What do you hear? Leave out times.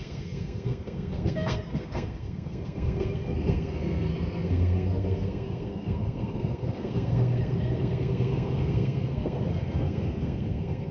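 1934 English Electric boat tram running along street track, heard from aboard the open-sided car.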